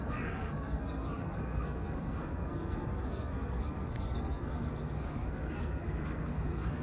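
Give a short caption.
A flock of crows cawing.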